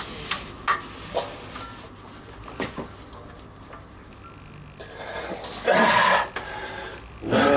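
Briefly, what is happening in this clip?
A man breathing out hard with effort while straining to bend a heavy spring-steel power twister.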